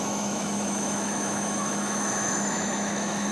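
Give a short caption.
Steady drone of a turboprop transport aircraft in flight, heard from inside the cabin: a constant propeller hum with a thin high whine.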